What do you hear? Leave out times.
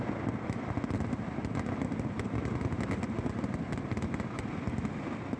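Massed ground-fired firecrackers of a Kerala temple-festival vedikettu going off in one dense, unbroken barrage. The bangs run together into a continuous loud crackling rattle.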